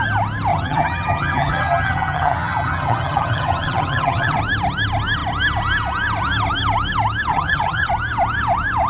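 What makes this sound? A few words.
siren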